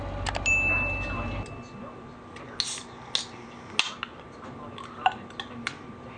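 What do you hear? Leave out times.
A refrigerator door being opened.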